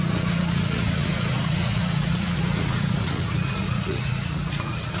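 Steady low engine rumble with a thin, high, steady whine above it.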